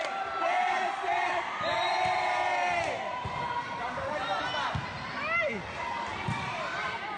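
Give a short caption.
Spectators cheering and shouting, many of the voices high and childlike, with the sharp thuds of a volleyball being hit now and then.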